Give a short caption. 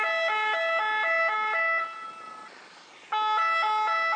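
Close-by rail machinery passing, a steady rushing rumble.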